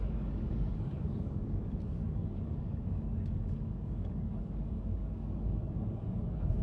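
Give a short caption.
Car driving through city traffic: a steady low rumble of engine and road noise, with a few faint clicks.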